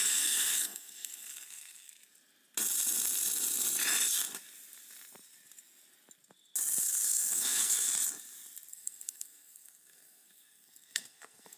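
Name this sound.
welding arc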